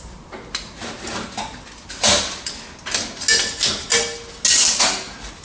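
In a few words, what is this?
hand tool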